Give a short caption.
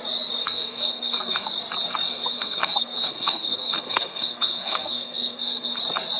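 Crickets trilling steadily, a high pulsing chorus that never breaks. Underneath runs a faint low hum, with scattered soft clicks.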